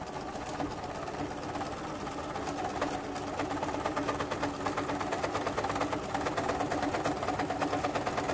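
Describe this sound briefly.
Electric sewing machine running at a steady speed, stitching a longer-stitch topstitch close to a zipper through lining and outer fabric, with rapid, even needle strokes.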